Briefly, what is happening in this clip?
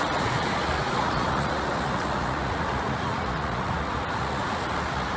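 Steady distant road traffic, cars and a truck running past, slowly easing.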